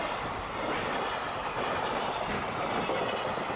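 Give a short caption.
Container freight train of flat wagons passing close by at speed, a loud, steady rush with wheels clacking over rail joints.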